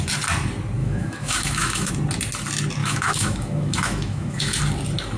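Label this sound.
baking paper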